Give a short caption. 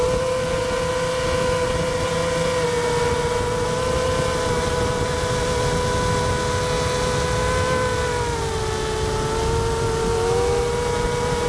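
Seven-inch FPV quadcopter's motors and propellers whining steadily in flight, the pitch dipping and rising a few times, with a low rushing noise underneath.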